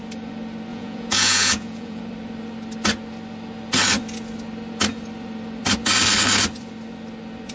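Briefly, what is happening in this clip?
MIG welder tack-welding captive nuts onto a steel panel.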